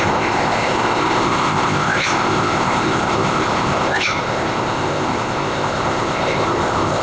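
A white cockatoo giving three short, high calls about two seconds apart, over a steady background hiss and hum.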